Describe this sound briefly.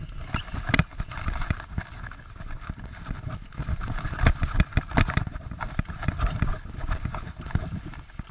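Mountain bike ridden fast over a bumpy dirt trail: a continuous rumble of tyres on dirt, with irregular rattling and knocking from the bike as it jolts over roots and ruts.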